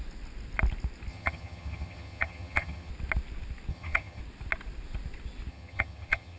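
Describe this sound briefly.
Mountain bike riding over a rough gravel forest road: a steady low rumble with sharp, irregular clicks and rattles as the bike jolts over the stones.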